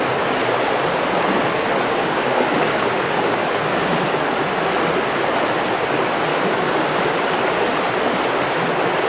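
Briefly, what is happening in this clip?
Steady, even rushing of a stream, with a few brief knocks.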